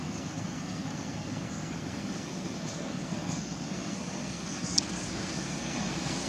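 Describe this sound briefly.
Outdoor background noise of indistinct voices and road traffic.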